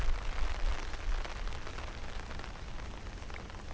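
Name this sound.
rain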